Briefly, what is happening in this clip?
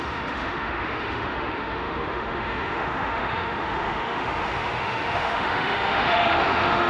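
Boeing 737 airliner jet engines. The noise builds as the plane comes close, with whining tones that slide down in pitch as it passes.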